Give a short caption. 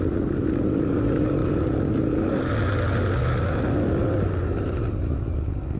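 A vehicle driving.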